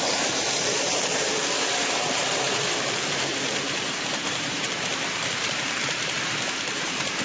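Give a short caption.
HO-scale model train of old-type passenger coaches passing close by on the layout track.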